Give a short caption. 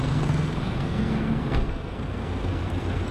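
Motor vehicle engine running close by amid road traffic noise.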